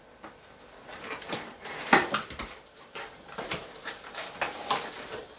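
Silicone rubber puppet being pulled and peeled out of its mould, an irregular run of crackles and rustles, loudest about one and a half seconds in.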